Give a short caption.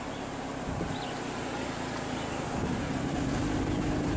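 A vehicle engine running at low speed, with wind rumbling on the microphone.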